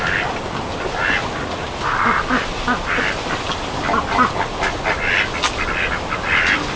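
Ducks quacking, many short calls in quick succession that grow busier toward the end.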